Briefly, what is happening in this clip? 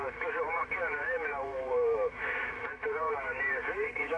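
A distant station's voice received on lower sideband through a President Lincoln II+ CB radio's speaker: thin, telephone-like speech over a steady low hum.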